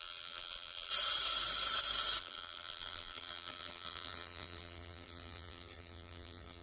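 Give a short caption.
Whole roasted coffee beans poured from a metal jug into a grinder's clear bean hopper.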